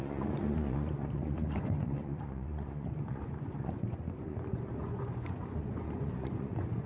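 Ride noise of an electric scooter rolling over a rough concrete street: a low rumble with irregular rattles and knocks, and two sharper knocks about one and a half and three and a half seconds in.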